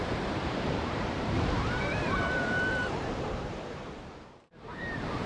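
Ocean surf breaking and washing up a sandy beach, a steady rush of waves, with a distant voice calling out about one and a half seconds in. The sound fades down to almost nothing about four and a half seconds in and then comes straight back.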